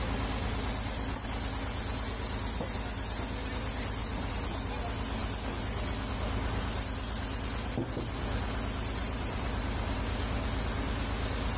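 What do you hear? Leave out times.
Sawmill engine running steadily with a fast, even throb. Over it a hose nozzle hisses on and off in spells, blowing sawdust off the slab.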